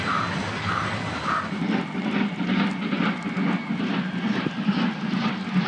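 Steam locomotive 50 3648, a two-cylinder 2-10-0, working in the distance over a steady low rumble. From about one and a half seconds in its exhaust beats come in a regular run of about three a second. The uploader calls its exhaust beat 'limping' and puts that down to a damaged slide valve.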